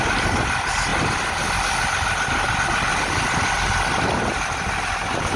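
Wind buffeting the microphone on the deck of a boat under way, a gusty low rumble over a steady faint drone.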